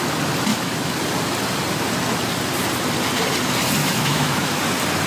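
Steady rush of river water, with a Range Rover's engine running low underneath as it edges toward the ford. A single sharp click comes a little under half a second in.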